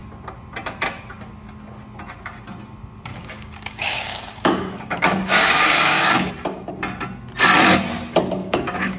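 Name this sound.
electric ratchet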